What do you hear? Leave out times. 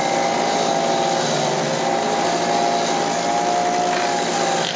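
Bench grinder running with a steel bayonet blade pressed against the wheel: a steady grinding hiss over a wavering hum.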